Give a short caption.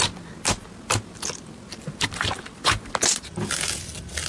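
Slime poked, pulled and kneaded by hand.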